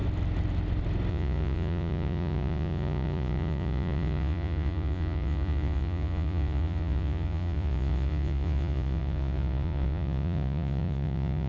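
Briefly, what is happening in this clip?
1998 Harley-Davidson Road Glide's air-cooled V-twin engine running under way, heard from a bike-mounted camera.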